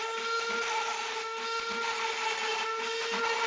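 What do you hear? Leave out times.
Router spindle of a Phlatprinter MKII foam-cutting CNC machine whining at a steady pitch as it cuts a foam sheet, with the hiss of the bit through the foam.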